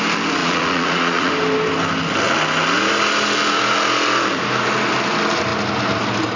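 Monster truck engine running and revving, its pitch climbing about two seconds in, holding, then dropping back about two seconds later, over a steady wash of engine noise.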